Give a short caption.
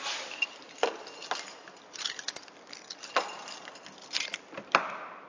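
A bunch of keys jangling and clinking in someone's hands, with irregular sharp clicks, as they fumble for a car key.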